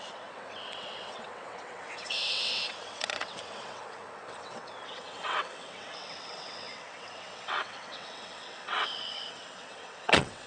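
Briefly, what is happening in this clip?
Birds calling in short high chirps over a quiet field.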